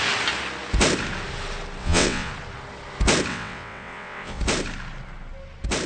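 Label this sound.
shotgun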